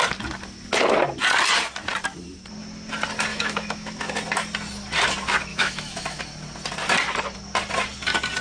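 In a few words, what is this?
object handling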